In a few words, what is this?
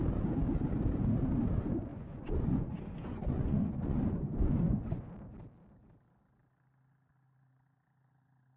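thunder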